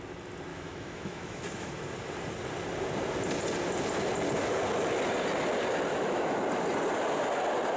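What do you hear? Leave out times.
A TLK express of passenger coaches hauled by an EU07 electric locomotive running past the platform at speed.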